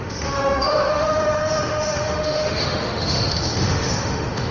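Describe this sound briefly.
Basketball game play on a hardwood court: sneakers squeaking in quick, repeated chirps as players run, and the ball bouncing.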